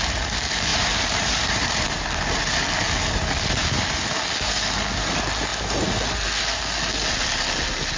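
Meat sizzling on a wire grill over a charcoal fire, a steady hiss with a few light clicks from metal tongs turning the pieces.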